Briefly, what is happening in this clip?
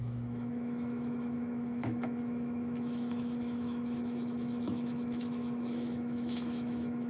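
Water-dipped chalk pastels scratching across paper in many quick strokes, two sticks drawing at once.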